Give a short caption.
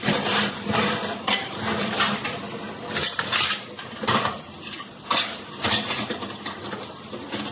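Metal spoon clinking and scraping against a glass jar and a stainless coffee pot as Turkish coffee is measured out and stirred, in irregular clinks.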